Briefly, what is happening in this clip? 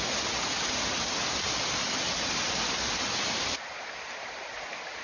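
Small woodland waterfall and the little cascades below it splashing over rocks: a steady, even rushing of water.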